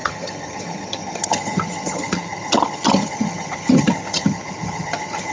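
Hens pecking at dry pellets in a small plastic bowl: irregular sharp taps and clicks, a few louder ones around the middle.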